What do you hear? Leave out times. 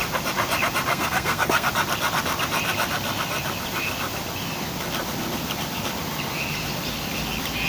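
PVC irrigation pipe and fittings being handled, faint.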